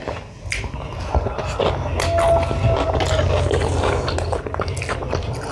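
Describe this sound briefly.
A person chewing a mouthful of egg hakka noodles, with many small irregular clicks of the mouth.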